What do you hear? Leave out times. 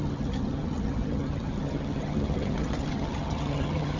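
A vehicle engine running steadily with a low hum.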